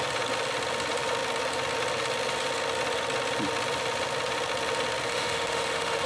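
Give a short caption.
Steady mechanical running noise with hiss and a thin steady whine, unchanging in level, with a faint even ticking underneath.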